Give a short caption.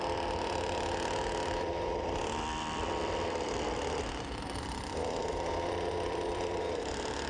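Small two-stroke engine of a stand-up gas scooter (GoPed type) running under way.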